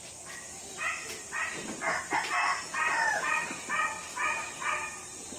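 A chicken calling: a run of short, repeated notes, about two a second, starting about half a second in.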